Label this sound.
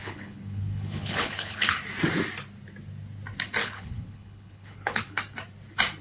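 handling noise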